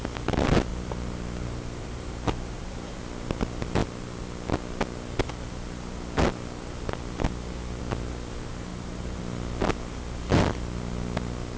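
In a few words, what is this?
radio static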